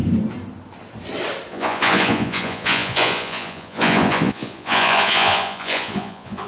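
Empty 315-litre steel hot water tank being rocked and walked across the floor, its base scraping and knocking in a run of rough, uneven scrapes.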